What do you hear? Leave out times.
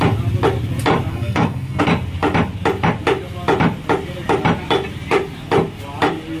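Butcher's knife chopping goat meat and bone on a wooden chopping block.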